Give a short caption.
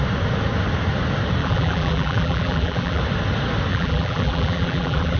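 Tahquamenon Falls pouring over its ledge in heavy flow: a steady, unbroken rush of falling water.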